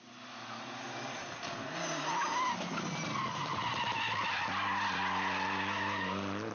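Mitsubishi Lancer Evolution rally car with its turbocharged four-cylinder engine, tyres squealing as it slides through a tarmac hairpin. The engine note climbs near the end as the car accelerates out of the corner.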